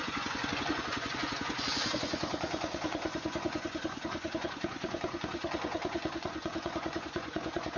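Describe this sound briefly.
Stationary engine running steadily with a rapid even pulse, driving a belt-fed circular saw as a mahogany board is pushed through the blade.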